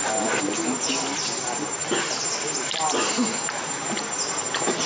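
Insects droning steadily at one high pitch in the forest background, faint, with a few soft short calls and clicks over it.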